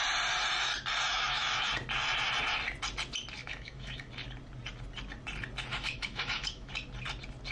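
Baby cockatiel's raspy food-begging call as it is hand-fed. It gives a continuous hiss for about three seconds, then breaks into rapid short raspy chirps, several a second, while it takes the formula.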